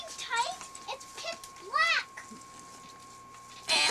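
Domestic cat meowing: a few short meows, then one longer meow that rises and falls about two seconds in.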